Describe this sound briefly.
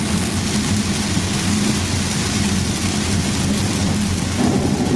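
Heavy rain beating on a car's roof and windscreen, heard from inside the cabin, with tyres hissing on the flooded road and a steady low drone from the moving car.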